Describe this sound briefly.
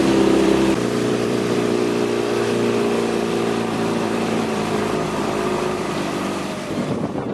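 A small open motorboat's engine runs steadily under way.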